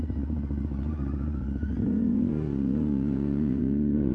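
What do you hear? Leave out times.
ATV engine running steadily while riding off-road.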